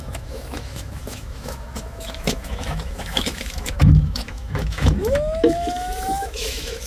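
Dish-washing and water-handling sounds from a plastic basin and a plastic water jerrycan. A loud dull thump about three and a half seconds in and two lighter knocks after it come as the jerrycan is lifted and handled. A short whistle-like tone rises quickly and then holds for about a second.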